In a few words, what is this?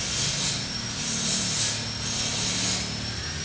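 wood scraping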